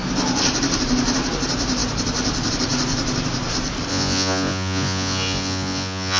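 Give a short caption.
Pencil scratching on paper in quick, short shading strokes, with a steady low hum underneath.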